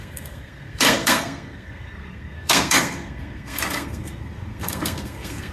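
Two pairs of sharp metal clicks, about half a second in and again about two seconds in, as the latches on the aircraft ground air-conditioning unit's sheet-metal access panel are released and the panel is opened; a few lighter clicks follow over a low steady hum.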